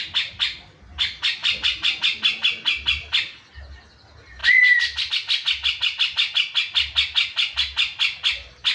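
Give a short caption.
Grey-cheeked bulbul (cucak jenggot) singing in long runs of fast, repeated chattering notes.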